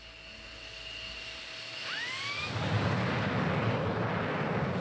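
Jet engine spooling up: a steady turbine whine, then pitches sweeping upward about two seconds in, giving way to a loud, steady rush of jet noise that grows louder.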